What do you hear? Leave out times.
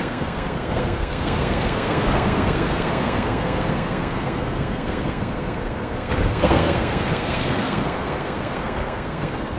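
Sea waves breaking on shore rocks: a steady surf wash that swells and ebbs.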